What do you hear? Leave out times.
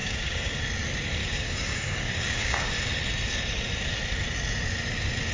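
Small robot's motor whirring steadily at one pitch over a low rumble.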